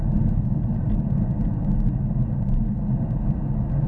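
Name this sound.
wind noise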